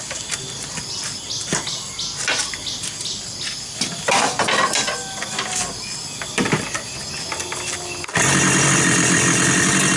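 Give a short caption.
Crickets chirring steadily, broken by short runs of rapid scraping strokes on bamboo.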